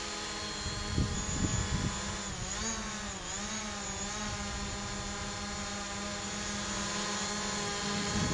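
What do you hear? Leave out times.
DJI Mavic Pro quadcopter hovering and manoeuvring close by: the whine of its four propellers, several tones at once that waver up and down in pitch as the motors speed up and slow down.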